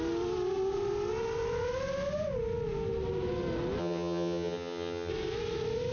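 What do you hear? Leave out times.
7-inch FPV quadcopter's Emax Eco II 2806.5 brushless motors and HQ 7x3.5x3 propellers whining in flight.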